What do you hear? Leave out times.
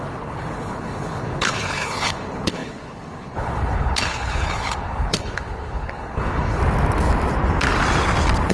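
Inline skate wheels rolling on concrete, with a string of sharp clacks from the skates striking concrete, over a steady rumble of overpass traffic.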